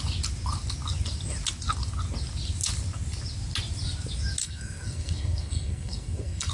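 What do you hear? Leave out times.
Close-up eating sounds: crunchy chewing and lip smacks on a spicy santol salad with crispy fish, with the odd clink of a spoon on a metal plate.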